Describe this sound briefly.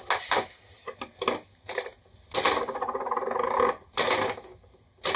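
Plastic toy skill game being played by hand: irregular sharp clicks and rattles of its plastic parts.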